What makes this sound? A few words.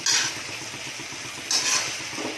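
stirring spoon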